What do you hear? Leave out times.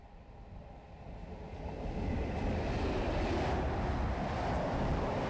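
Long mixed freight train approaching and passing close by at speed.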